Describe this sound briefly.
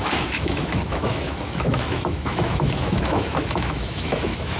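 Icelandic sheep munching and pulling at loose hay, a dense, irregular crunching and rustling of chewed and tugged hay.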